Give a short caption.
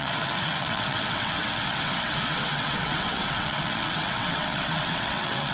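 Homemade turbojet engine (a DIY gas turbine) running steadily: an even rushing noise with a low hum beneath it.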